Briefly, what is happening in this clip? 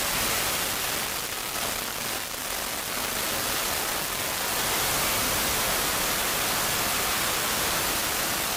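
Loud, steady hiss of static, like white noise, with faint tones buried under it.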